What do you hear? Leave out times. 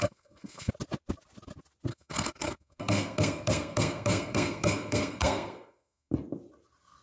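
Wood chisel cutting a notch in a softwood beam.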